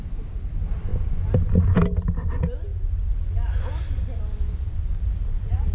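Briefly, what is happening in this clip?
Wind buffeting a handheld camera's microphone, a continuous low rumble, with faint indistinct voices at times.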